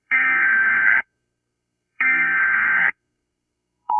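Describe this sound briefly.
US Emergency Alert System alarm.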